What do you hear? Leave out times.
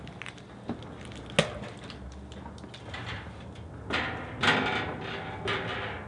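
Bumps, scrapes and rustles as a metal fire pit cabinet and its cardboard box are handled and set down.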